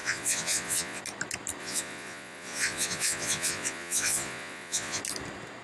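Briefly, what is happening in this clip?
Keys typed on a computer keyboard in quick runs of sharp clicks.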